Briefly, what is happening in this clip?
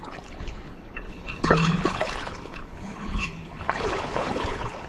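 Legs wading through a shallow river: water sloshing and splashing in uneven bursts with each step, over the steady run of the current.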